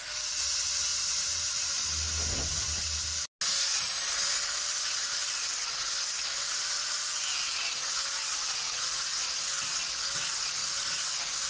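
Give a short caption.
Electric angle grinder with a sanding disc running and sanding a knife's wooden handle.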